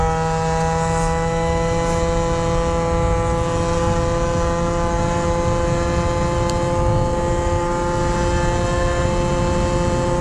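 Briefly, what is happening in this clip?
Honda Elite scooter's 72cc Polini two-stroke engine, breathing through a prototype S23 expansion-chamber pipe, pulling at full throttle.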